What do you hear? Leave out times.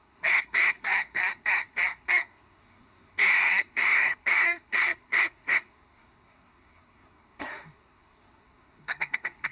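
A mouth-blown wind duck call sounded by a hunter, giving loud runs of five to seven rhythmic quacks separated by short pauses.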